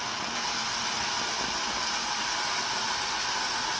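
Battery-powered Tomy toy train motor running on plastic track: a steady whir.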